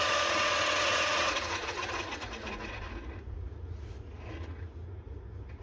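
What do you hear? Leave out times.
Mini lathe running steadily with a high gear whine, its DIY power feed driving the carriage.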